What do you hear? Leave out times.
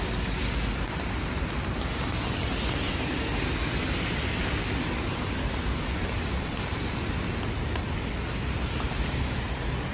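City traffic on a rain-wet road.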